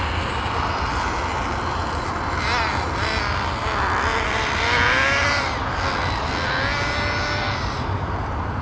Soboli, Croatia - mad little car